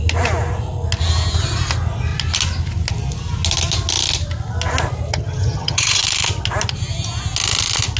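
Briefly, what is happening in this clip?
Huina radio-controlled toy excavator's small electric gear motors running as the boom and bucket dig.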